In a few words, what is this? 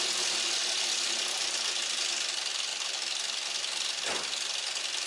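car engine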